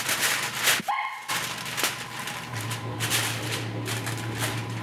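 Aluminium foil crinkling and crackling as it is pressed and crimped around the edges of a baking dish, with a brief break about a second in. A low steady hum comes in underneath a few seconds in.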